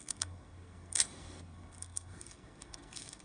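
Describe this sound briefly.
Small clicks and crinkles of handling a piece of holographic nail transfer foil and a nail tool over the nails.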